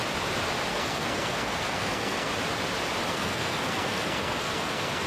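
Steady rushing of monsoon floodwater pouring over a small concrete check dam (weir) and tumbling down over rocks.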